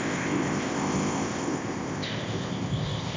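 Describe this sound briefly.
A steady high-pitched whine over a low background hiss.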